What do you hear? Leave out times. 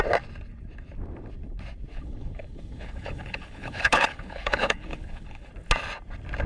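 Handling knocks and clicks on a pole-mounted action camera and paragliding harness gear.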